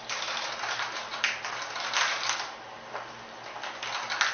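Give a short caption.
A rat gnawing and chewing seeds, a fast run of small crunching clicks.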